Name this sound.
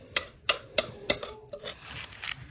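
tapping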